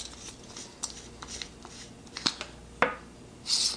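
The screw-on tail cap of a GearLight S2500 LED flashlight is unscrewed with faint scraping and small clicks. The plastic battery cartridge is then pulled from the tube, with a sharp click about two and a half seconds in, a louder click at three seconds, and a brief rasp near the end.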